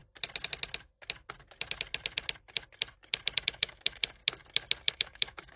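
Manual typewriter keys clacking in quick runs of sharp strikes, with short pauses between the runs, as a line of text is typed.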